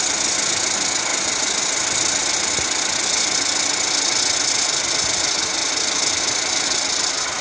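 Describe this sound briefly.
Roundhouse Engineering Taliesin 16mm-scale live steam locomotive running on a rolling road: fast, steady exhaust beats under a strong steam hiss.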